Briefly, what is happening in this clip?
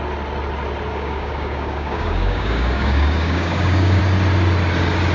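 Diesel multiple unit's underfloor engines running beside the platform.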